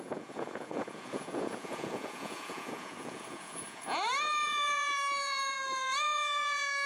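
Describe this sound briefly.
Fire engine sirens over a running truck engine.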